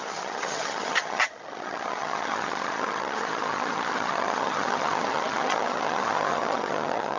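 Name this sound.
post driver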